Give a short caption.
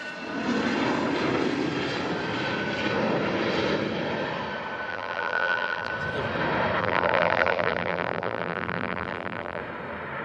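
Dassault Rafale's twin Snecma M88 jet engines on landing approach with gear down: a high whine over a steady jet rush that swells as the fighter comes overhead.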